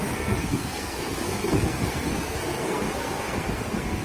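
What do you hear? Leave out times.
Sea surf breaking and washing on the shore, with wind buffeting the microphone.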